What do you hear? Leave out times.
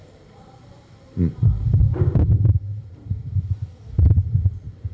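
Handheld microphone being picked up and handled.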